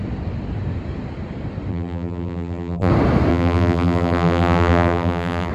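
Steady surf and wind noise on the microphone. About two and a half seconds in, it gives way suddenly to the much louder rush of a wave breaking into whitewater, which eases off near the end.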